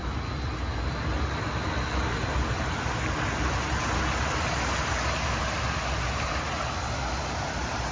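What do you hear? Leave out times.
Cooling tower water falling from the fill like heavy rain and splashing into the basin.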